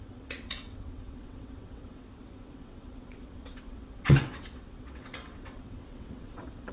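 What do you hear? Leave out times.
Hand cutters clicking and snipping on thin electrical wire leads.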